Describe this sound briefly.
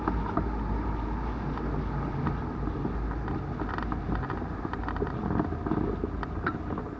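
Steady rush of airflow over a camera mounted on a rigid-wing hang glider in soaring flight, with scattered sharp clicks and knocks.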